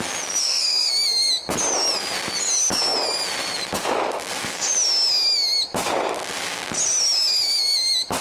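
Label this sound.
firework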